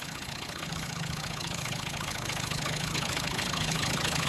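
New Holland Ghazi tractor's diesel engine idling steadily, growing slowly louder.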